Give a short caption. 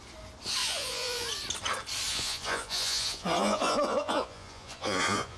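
A man sniffing hard through his nose in several loud bursts, with a few drawn-out vocal noises between them.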